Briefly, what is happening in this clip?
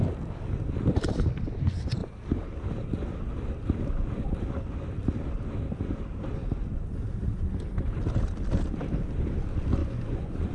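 Wind buffeting the microphone of a moving bicycle: a steady, low rushing noise.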